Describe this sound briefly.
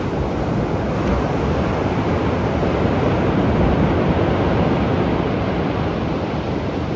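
Ocean waves breaking and washing up on the beach.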